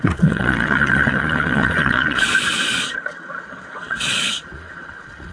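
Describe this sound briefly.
A scuba diver breathing through a regulator underwater: short hissing inhalations alternate with longer bubbling exhalations, a few breath cycles in all.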